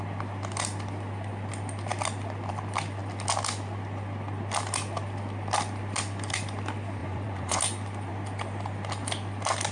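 ShengShou spring-tensioned skewb puzzle being turned by hand: its plastic pieces make irregular sharp clicks, about a dozen of them, as the corner layers snap round.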